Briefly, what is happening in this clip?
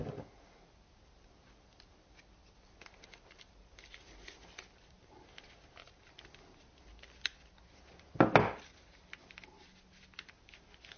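Stiff birch bark strips crackling and rustling with scattered small clicks as they are folded, twisted and pushed through a woven star.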